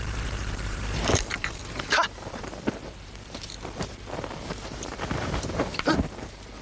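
Wooden spear shafts knocking together in a few sharp clacks, once about a second in and again about five and a half seconds in, over a low steady hum.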